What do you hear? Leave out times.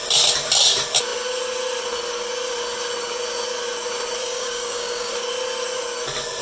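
KitchenAid electric hand mixer running with a steady motor hum as its beaters churn a thick mashed-potato mixture in a plastic bowl.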